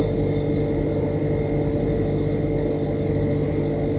Soundscapes > Indoors
My refrigerator (Mijn Koelkast)
quiet Sound of my refrigerator.
home, Kitchen, refrigerator